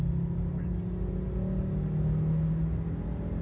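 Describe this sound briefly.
Fiat Stilo Abarth's 2.4-litre 20-valve five-cylinder engine under way at track pace.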